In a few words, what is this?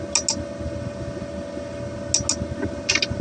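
computer mouse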